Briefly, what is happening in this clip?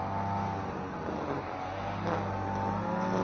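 A NAC BC520V two-stroke petrol brushcutter running at cutting speed. Its engine pitch wavers up and down as it swings through tall grass, and its nylon line crackles through the stalks.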